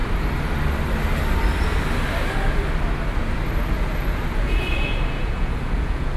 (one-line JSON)
{"title": "Nong'an St., Taipei City - In the Street", "date": "2014-02-06 18:23:00", "description": "walking In the Street, Environmental sounds, Motorcycle sound, Traffic Sound, Binaural recordings, Zoom H4n+ Soundman OKM II", "latitude": "25.06", "longitude": "121.53", "timezone": "Asia/Taipei"}